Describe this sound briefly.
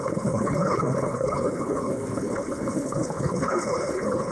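Scuba diver's regulator breathing underwater.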